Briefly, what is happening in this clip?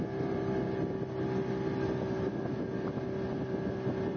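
Outboard motor on a small wooden fishing boat running steadily under way at trolling speed, a constant even drone.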